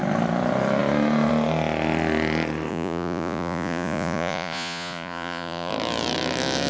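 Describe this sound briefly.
Racing car engines running.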